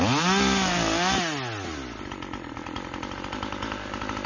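Husqvarna top-handle chainsaw revved up and down a couple of times, then running on at a steadier, lower speed.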